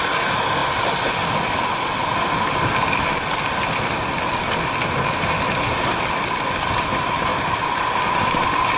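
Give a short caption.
Electric bicycle riding at speed.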